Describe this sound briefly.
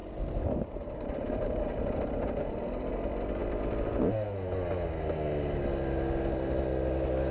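KTM EXC two-stroke dirt bike engine being ridden hard, its pitch repeatedly climbing and falling as the throttle opens and closes through the gears.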